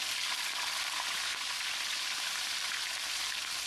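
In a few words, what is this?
frying fish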